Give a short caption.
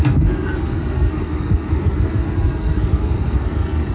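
Electric fan heater running, a steady low rushing rumble of blown air.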